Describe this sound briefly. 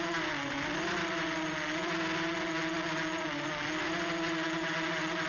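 Racing quadcopter's Scorpion M2205-2400KV brushless motors on a 4S battery, whining steadily in flight with the pitch wavering a little.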